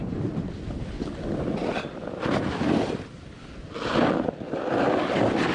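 Wind rushing over the rider-mounted camera's microphone, mixed with the hiss of a snowboard carving through powder snow, surging with each turn.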